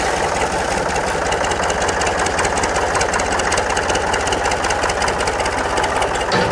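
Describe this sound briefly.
Tractor engine running steadily, with a few short sharp knocks over it.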